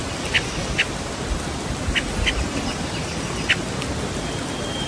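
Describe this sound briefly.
Silver-eared mesia nestlings begging at the nest.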